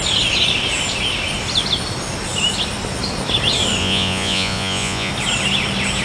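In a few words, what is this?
birds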